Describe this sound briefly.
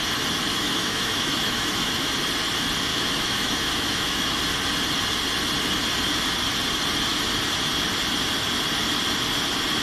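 Steady drone of an aircraft's engines and rushing air, heard from inside the aircraft in flight, even and unchanging throughout.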